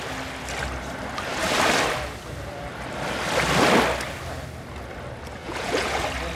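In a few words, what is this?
waves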